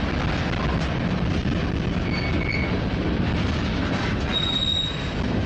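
Freight cars rolling past close by, a steady rumble of wheels on rail. Brief high-pitched wheel squeals cut in twice, about two and a half seconds in and again about four and a half seconds in.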